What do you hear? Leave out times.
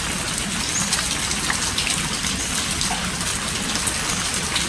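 Steady rain falling on glazed earthenware crocks (jangdok) and their lids: an even hiss with many small, sharp drop ticks scattered through it.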